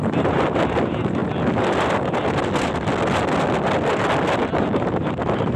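Wind buffeting the microphone from a moving road vehicle, a loud steady rush mixed with road and engine noise.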